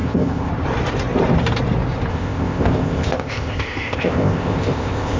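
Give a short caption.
Steady low rumble of a 700 series Shinkansen train running, heard inside the passenger car, with scattered light clicks and knocks.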